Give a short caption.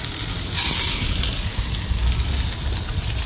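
Chicken drumsticks sizzling and crackling on the open grate of a barbecue smoker, with scattered small pops.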